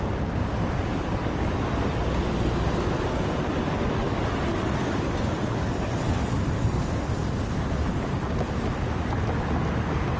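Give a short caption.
Road traffic: cars driving across the level crossing and past on the road in a steady stream.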